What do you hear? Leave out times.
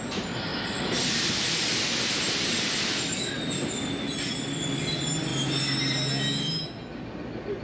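Diesel-hauled passenger train rolling into a station and slowing, with wheels rumbling and clattering and brakes squealing.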